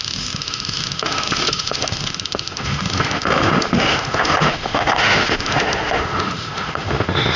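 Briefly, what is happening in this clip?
Fishing reel being wound in on a hooked squid.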